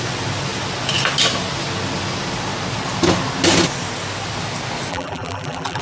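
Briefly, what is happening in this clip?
A few knocks of kitchenware on the countertop, a glass mixing bowl and whisk being put down, over a steady low hum.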